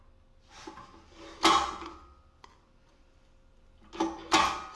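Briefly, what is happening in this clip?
Eastwood bench-mounted lever shear cutting a steel disc.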